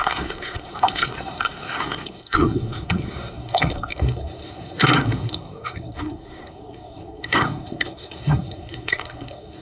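Wooden spoon stirring broth in a pot: liquid sloshing and dripping, with irregular knocks of the spoon against the pot, the loudest about five and seven and a half seconds in.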